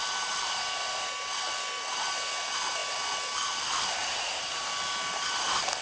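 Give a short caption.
Small 1600 PSI electric pressure washer running a Ryobi rotary surface cleaner over unsealed concrete: a steady motor and pump whine over the hiss of the spinning water jets on the slab.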